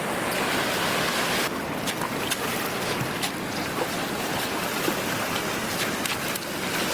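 Small waves washing over a shingle beach, with short splashes as a hooked kahawai thrashes in the shallow wash while it is dragged ashore.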